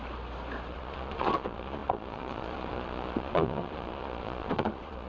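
Wind and water noise around a boat, with a few short knocks at irregular intervals, two of them close together near the end.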